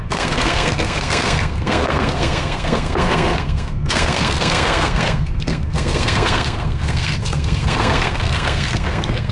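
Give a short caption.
Skateboard rolling, with a series of sharp wooden knocks and clacks of the deck striking the ground.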